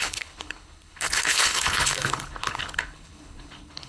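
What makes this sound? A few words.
plastic wrapper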